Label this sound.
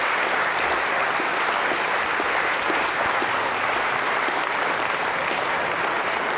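audience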